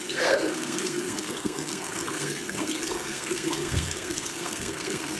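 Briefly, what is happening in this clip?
Bath tap running steadily into the tub as hair is rinsed under it, a loud, even rush of water.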